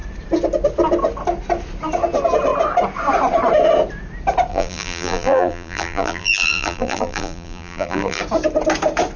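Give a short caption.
Kashmiri desi chickens clucking in runs of short, quick clucks.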